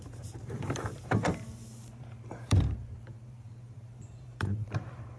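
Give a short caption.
Minn Kota Riptide Terrova bow-mount trolling motor being lowered by hand into its deployed position: the mount slides, rattles and clunks in short knocks.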